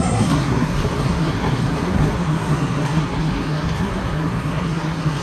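REX regional train moving slowly along the platform: a steady low rumble that fades a little toward the end.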